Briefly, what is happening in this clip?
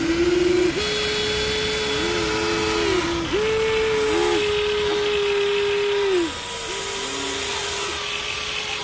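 Huina 1594 RC excavator's electric motors whining as the boom, arm and bucket move in turn.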